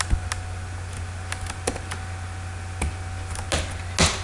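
Computer keyboard keystrokes, slow and irregular, about ten scattered clicks with pauses between them, the sharpest one a little after four seconds in. A steady low hum runs underneath.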